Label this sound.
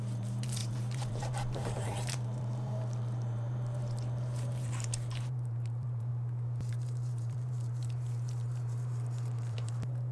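knife cutting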